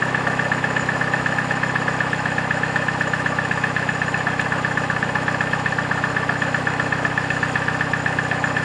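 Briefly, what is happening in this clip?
Opel Corsa D's 1.4 Ecotec four-cylinder petrol engine idling steadily at a raised cold-engine speed of about 1000 rpm while it warms up after a start in frost, heard up close under the open bonnet, with a steady high note over the engine.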